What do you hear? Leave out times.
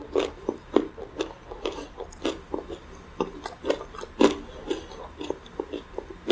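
Close-miked chewing of crispy fried chicken: irregular crunches and mouth clicks.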